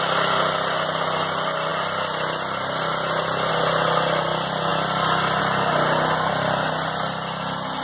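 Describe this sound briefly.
Predator 212 single-cylinder gas engine running steadily in a repowered Farmall H tractor as it drives slowly.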